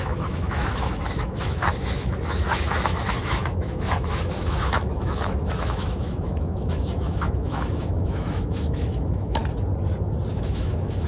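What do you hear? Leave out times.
Irregular light scrapes and clicks over a steady low rumble.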